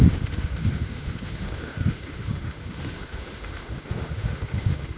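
Wind buffeting the microphone in low, uneven gusts while riding along a tarmac road, with a soft rumble of tyres underneath.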